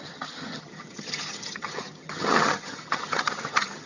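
Hand mixing damp groundbait of crumb, pellets and corn in a plastic bucket, with irregular small clicks, while water is poured in from a bait tray to make it sticky.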